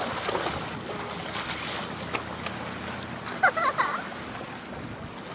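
Small waves lapping on a pebbly shore while a child's feet splash in the shallow water, with a brief high child's cry about three and a half seconds in.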